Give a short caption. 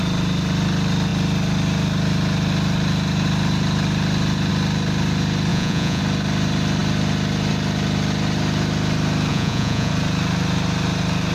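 Engine of a ride-on paving-joint weed cleaning machine running steadily as it drives its rotating tine head through the weeds between paving stones.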